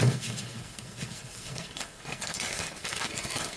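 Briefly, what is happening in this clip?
Scrapbooking paper pad being handled.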